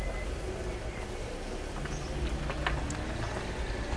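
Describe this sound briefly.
City street ambience: a steady low rumble of traffic, with a few light clicks and taps.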